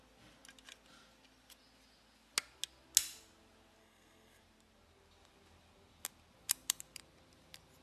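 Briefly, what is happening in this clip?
Small plastic parts of a toy ambulance model clicking and tapping as they are handled and fitted.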